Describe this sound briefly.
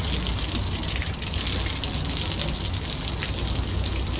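Stiff white deck brush on a pole scrubbing a soapy non-skid boat deck in quick back-and-forth strokes; later water from a hose runs and splashes onto the deck.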